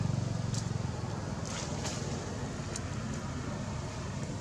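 A steady low engine rumble, like a motor vehicle running nearby, with a few faint high ticks.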